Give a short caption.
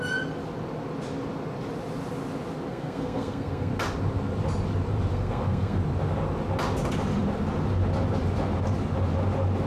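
Tram slowing to a halt and standing with a steady electrical hum.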